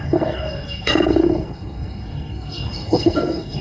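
Birds chirping over and over in short, high notes that fall in pitch. A sharp knock with a short rattle sounds about a second in, and a weaker one around three seconds.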